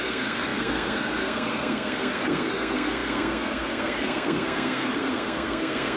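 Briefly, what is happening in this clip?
A canister vacuum cleaner running steadily with a faint whine.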